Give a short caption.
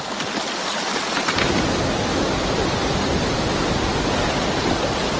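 Steady rushing of running water, like a stream.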